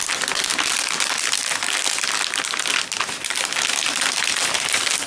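Metallized anti-static bag crinkling and rustling as a motherboard is slid out of it, a dense, continuous run of crackles.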